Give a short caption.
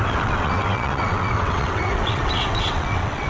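Birds chirping in short, quick runs of high notes over a steady low hum of distant engines.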